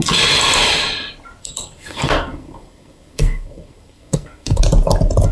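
Computer mouse clicks and keyboard keystrokes: a few separate clicks spaced out, then a quick run of keystrokes near the end. A brief soft hiss comes near the start.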